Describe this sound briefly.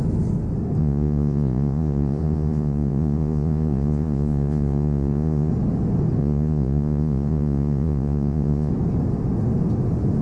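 Steady airliner cabin roar inside an Airbus A350-900 in flight: a dense, even rush of engine and airflow noise, heaviest in the low range, with no break.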